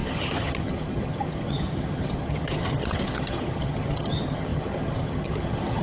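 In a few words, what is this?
outdoor ambience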